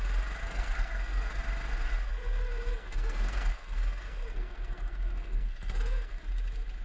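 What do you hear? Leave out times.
Drift kart motors rising and falling in pitch over and over as the karts accelerate and back off, with several of them overlapping, over a constant deep rumble.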